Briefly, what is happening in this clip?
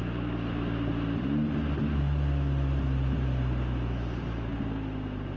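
Stage 2 tuned Audi S3 8V's turbocharged 2.0-litre four-cylinder, fitted with a cold air intake and downpipe, running loud under way.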